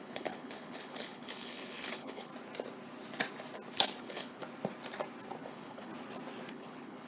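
Small cardboard blind box being opened by hand: a short tearing sound about a second in, then a few sharp clicks and taps as the flaps are pried open and the inner box slides out, the loudest click about four seconds in. The handling goes quieter near the end.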